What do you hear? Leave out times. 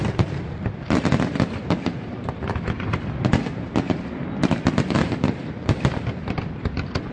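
Large aerial fireworks display.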